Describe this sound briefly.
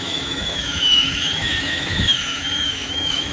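Handheld electric angle grinder fitted with a sanding disc, running with a steady high whine that wavers slightly in pitch as it is worked over a solid-wood slab.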